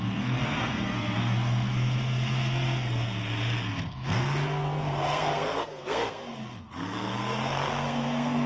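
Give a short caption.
Chevy mega truck engine revving hard under throttle as it churns through mud.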